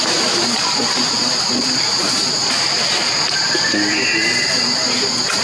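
Steady high-pitched drone of insects in a forest chorus, holding two constant tones, broken by a few sharp clicks in the second half.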